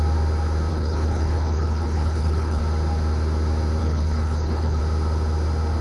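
Cessna 172's piston engine and propeller in flight, a steady low drone that does not change, heard in the cockpit audio.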